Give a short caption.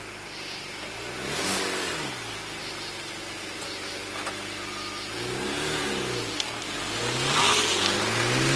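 BMW 335's turbocharged straight-six breathing through a Dinan free-flow exhaust, its revs rising and falling several times as the car is driven past and pulls away.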